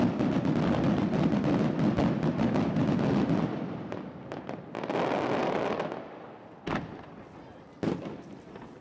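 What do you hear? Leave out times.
An aerial fireworks display firing a rapid, near-continuous barrage of bangs and crackling bursts, easing off in a few brief lulls between the volleys.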